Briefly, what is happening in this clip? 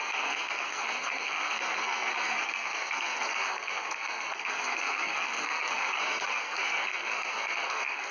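Sustained audience applause: many hands clapping at a steady level.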